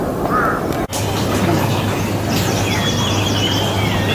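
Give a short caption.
Outdoor ambience stitched from several short clips: wild birds calling and chirping over a steady rushing noise.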